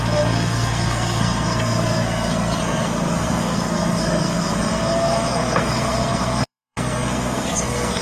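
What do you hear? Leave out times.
A steady low motor hum under rapid, high pulsed chirping that comes in repeated trains.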